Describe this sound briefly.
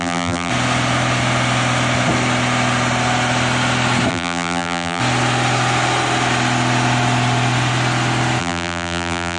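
Single-drum road roller's diesel engine running steadily as the roller drives, a constant low hum with a few faint knocks.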